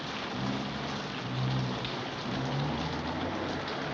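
Steady rain falling, with a low rumble of thunder through the middle.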